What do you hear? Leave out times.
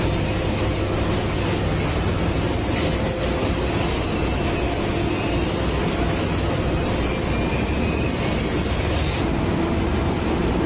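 Railway track-laying machinery running in a tunnel: a steady low engine rumble mixed with machine and rail noise.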